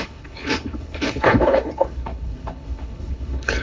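A man biting into a fish stick dipped in tartar sauce and chewing it. The chews are faint and irregularly spaced.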